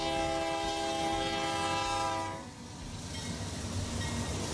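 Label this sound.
freight train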